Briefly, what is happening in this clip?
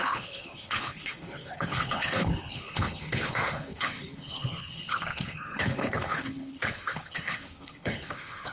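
Garlic cloves being pounded in a stone mortar with a pestle: a long run of irregular knocks.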